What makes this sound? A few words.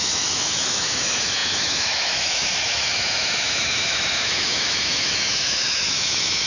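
steam locomotive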